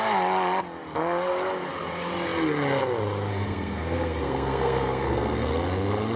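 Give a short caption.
Engines of off-road 4x4 competition vehicles revving hard in deep mud, the pitch climbing and falling again and again.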